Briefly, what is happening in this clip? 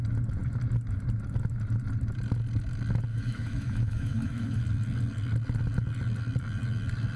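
Riding noise from a mountain bike's action camera on a rough dirt trail: a loud, steady wind and road rumble on the camera microphone, with many short clicks and rattles from the bike over the ground.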